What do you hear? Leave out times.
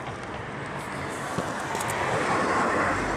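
The air-cooled 3.0-litre flat-six of a 1978 Porsche 911 SC idling.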